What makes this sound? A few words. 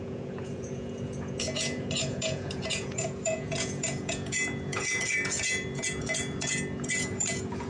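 spoon and mortar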